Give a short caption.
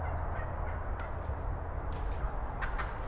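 Wild turkey giving a series of short calls, with a few crackles in dry leaf litter, over a steady low rumble.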